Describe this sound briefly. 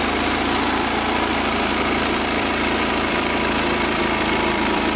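Wood-Mizer LT35 hydraulic portable bandsaw mill running on its 25 hp gas engine, the band blade sawing a dead ash log.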